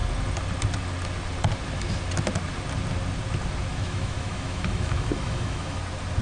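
A few scattered computer keyboard keystrokes and clicks, the sharpest about one and a half seconds in with a quick cluster just after, over a steady low hum.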